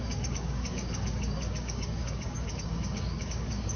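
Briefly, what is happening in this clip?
Perched male ruby-throated hummingbird giving short, high chip notes now and then. Behind them runs a steady, fast, high-pitched pulsing, over a low steady rumble.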